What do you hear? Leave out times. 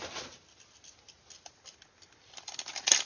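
Cardboard card box being torn and pried open with gloved hands: a series of irregular rips, scrapes and rustles.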